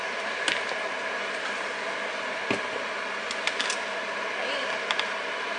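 Chef's knife clicking and knocking on a plastic cutting board as a garlic clove is cut and peeled, in scattered sharp taps, some in quick runs of two or three. Under them runs a steady mechanical hum.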